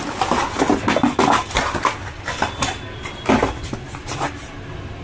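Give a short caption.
Cardboard packaging being handled: the inner corrugated cardboard tray of a laptop box is pressed, shifted and lifted out.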